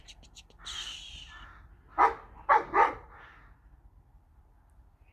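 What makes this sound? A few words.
dog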